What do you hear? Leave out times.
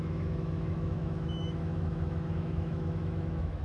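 Komatsu PC400LC-8R excavator's diesel engine running steadily at high idle, now reaching about 1900 rpm with the fuel control dial signal restored.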